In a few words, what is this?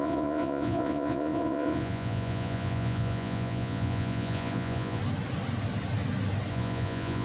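locomotive horn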